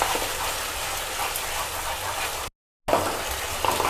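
Onion and green capsicum pieces sizzling in hot oil and sauces in a nonstick wok, stirred with a spatula that scrapes faintly now and then. The sound drops out completely for a moment about three seconds in, then the sizzling resumes.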